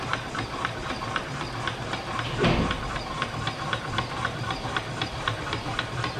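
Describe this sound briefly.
Small geared motor of a Robotis OLLO plastic rhinoceros robot running steadily as it walks, with a continuous hum and a dense rapid clicking from its plastic gears and legs.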